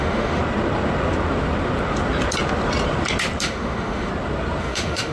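A handful of short, sharp clicks of hard objects, four close together in the middle and two near the end, over a steady background hiss.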